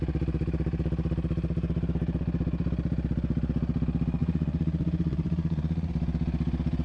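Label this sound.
ATV engine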